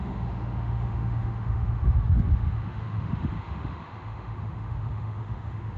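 Fire engine driving off, its engine giving a steady low rumble, with a few heavy low thumps about one and a half to three seconds in. No siren is heard.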